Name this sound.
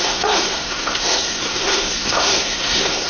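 frying food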